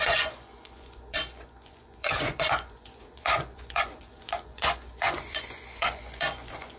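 A metal spoon stirring cooked white rice in a pot, scraping and clicking against the pot's sides and bottom in short, irregular strokes.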